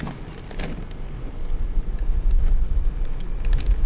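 Wind rumbling on the microphone, much stronger from about halfway through, with light rustling and clicks of a fish being set down on bagged ice in a plastic cooler.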